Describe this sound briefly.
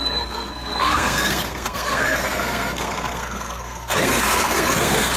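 Traxxas X-Maxx 8S RC monster truck's brushless electric motor whining and its tyres rushing over asphalt in four bursts of driving, run with one tire blown wide open.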